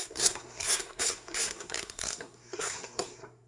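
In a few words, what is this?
ratchet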